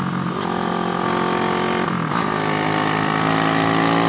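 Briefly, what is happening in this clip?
Motorcycle fitted with an SND ZS 190 single-cylinder four-stroke engine, running under way.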